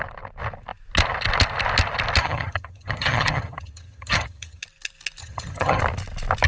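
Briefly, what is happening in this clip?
Paintball markers firing and paintballs hitting bunkers: many sharp pops and cracks, some single and many in quick runs.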